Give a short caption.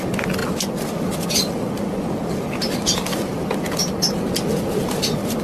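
Sheets of printed paper being handled and shuffled, giving scattered light rustles and ticks over a steady low background noise.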